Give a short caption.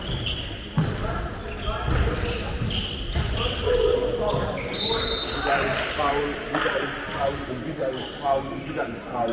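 Handball game sounds echoing in a large sports hall: players calling out to each other, the ball bouncing on the wooden floor, and a few brief high squeaks of sneakers on the parquet.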